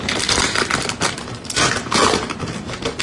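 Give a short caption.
Foil wrapper of a Topps Chrome trading-card pack crinkling and tearing in short, irregular rustles as a pack is opened by hand.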